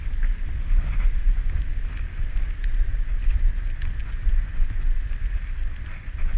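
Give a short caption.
Wind buffeting the microphone of a body-mounted action camera on a moving bicycle, a gusty low rumble, over the hiss of bicycle tyres on wet pavement with small rattles and clicks from the bike.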